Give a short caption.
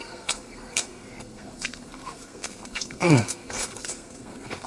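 Close-miked eating: quiet chewing and biting with small crunches and wet mouth clicks.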